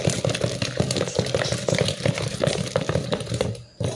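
Wire whisk beating boondi batter in a steel bowl: quick, irregular wet slaps and clicks of the wires against the bowl, stopping shortly before the end.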